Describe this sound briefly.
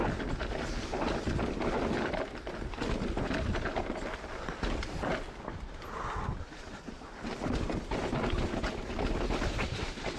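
Mountain bike riding over a rough, rocky trail: a continual clatter and rattle of tyres and bike over rocks and roots, with wind buffeting the microphone.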